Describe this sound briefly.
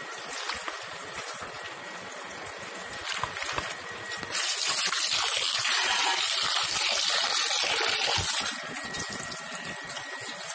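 Raw chicken pieces being washed in a bowl at a steel kitchen sink.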